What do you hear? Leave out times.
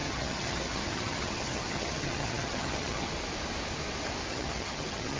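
Garden fountain jets splashing into a pool and water spilling over stepped basins: a steady rushing of water.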